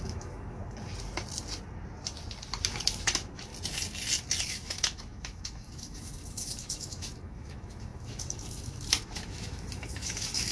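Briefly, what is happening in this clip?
Protective plastic film being peeled off a clear Lexan polycarbonate window pane, giving an irregular crackling, tearing sound with scattered small clicks.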